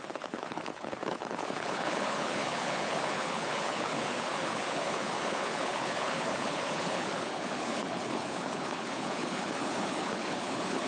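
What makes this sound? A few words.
creek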